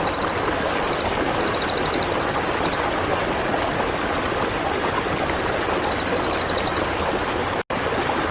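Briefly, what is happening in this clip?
Crested jay (cililin) calling.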